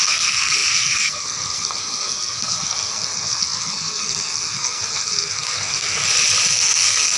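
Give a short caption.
Onions frying in hot oil in a wok over a wood-and-leaf fire.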